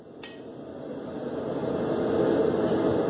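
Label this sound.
hammer on anvil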